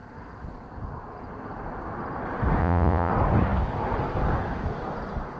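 Wind buffeting the microphone, with a rushing noise that swells to a peak about two and a half seconds in and then fades.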